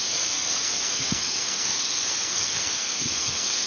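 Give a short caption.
Small waterfall cascading down a rock face into a pool: an even, steady hiss of falling water.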